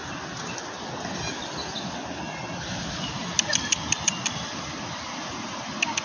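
Steady outdoor rushing noise. About halfway through there is a quick run of five or six sharp high-pitched ticks, and another short run of ticks comes near the end.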